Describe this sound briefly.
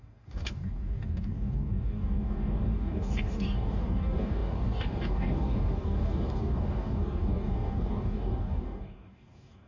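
Tesla Model 3 Performance launching hard from a standstill, heard from inside the cabin.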